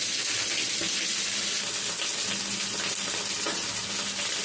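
Hot cooking oil frying: a steady sizzle with scattered crackles and pops.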